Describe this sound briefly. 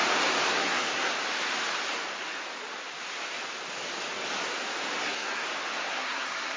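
Sea waves breaking on the shore.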